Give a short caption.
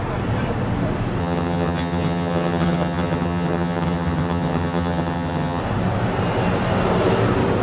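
Steady outdoor ambience over an open soccer pitch.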